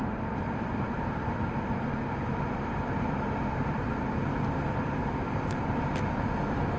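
Steady road and engine noise of a car driving, heard inside the cabin, with two short faint ticks about five and a half seconds in.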